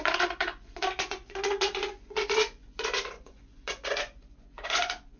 One of those bendy straw tube things
bendable, bendy, hollow, noise-maker, pop, popping, snaps, toy, tube